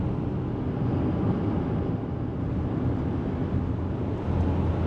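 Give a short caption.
Road noise inside a moving Toyota RAV4 at highway speed.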